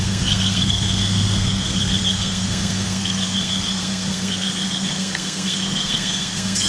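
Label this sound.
engine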